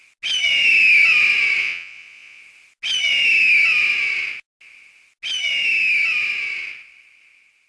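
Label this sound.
eagle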